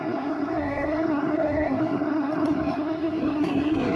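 Boston MBTA Red Line subway train in an underground station: a steady hum with low rumbling, two short beeps about a second in, and louder rushing noise rising near the end as the train gets moving.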